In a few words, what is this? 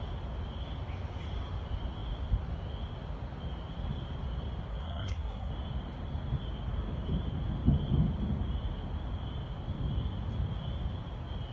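thunder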